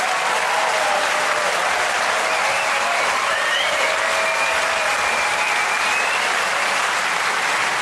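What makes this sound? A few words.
audience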